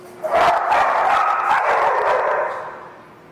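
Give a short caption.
Dogs barking in a hard-walled playroom, in several sudden loud bouts with the barks echoing on after each.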